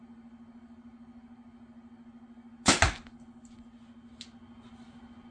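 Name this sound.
compound bow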